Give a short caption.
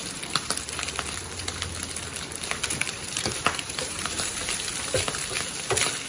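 Bacon sizzling in a frying pan, a steady hiss full of small crackling pops as the fat renders.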